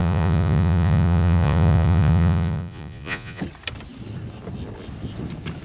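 Boat's outboard motor running steadily underway, stopping abruptly about three seconds in. A few light clicks and knocks follow from handling at the boat's livewell.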